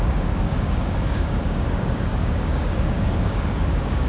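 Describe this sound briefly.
Large patrol ship's machinery giving a steady low rumble as it manoeuvres slowly alongside to berth, with faint steady tones above the rumble.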